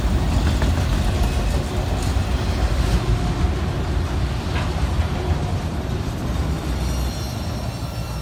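Autorack freight cars rolling past on the rails: a steady low rumble of wheels and cars with a few clacks, fading as the last car goes by near the end.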